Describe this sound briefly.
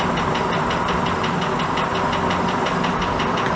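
Lesslie Locke spinner ceiling fan running steadily: a constant motor hum with a rapid, even ticking over it. The noise comes from stiff new-old-stock bearings, which the owner says need work, possibly replacement.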